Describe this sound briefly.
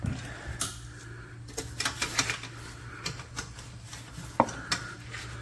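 Scattered light metallic clinks and taps from tools and exhaust hardware being worked under a car, in a few short clusters, over a steady low hum.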